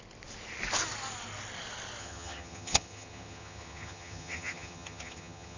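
A cast with a baitcasting reel: sharp clicks of the reel, and about a second in a brief falling whir as the spool pays out line. Under it a loud, steady low hum and rumble.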